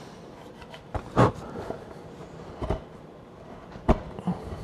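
Hand chisel paring waste wood from the inside of a dovetail joint: a few short, sharp clicks and scrapes, the loudest about one and a half seconds in.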